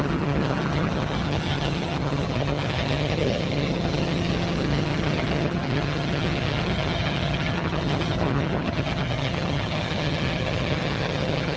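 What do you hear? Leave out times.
Gasoline Sodi go-kart engine running hard on track, heard close up from the driver's helmet, its pitch rising and falling as it revs up on the straights and drops off into corners.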